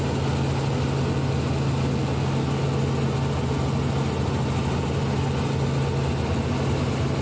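Steady in-cabin noise of a Robinson R44 helicopter in cruise flight: a constant low drone from the engine and rotor under a wide rushing noise, unchanging throughout.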